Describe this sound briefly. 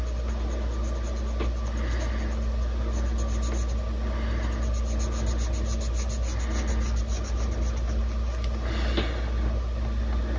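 Colored pencil scratching softly across a coloring-book page in short, repeated shading strokes. A steady low hum runs underneath.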